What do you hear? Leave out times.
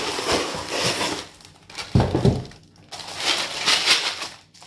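Tissue paper crinkling and rustling as tissue-wrapped glass pieces are worked out of a styrofoam packing insert, in irregular bursts with short pauses.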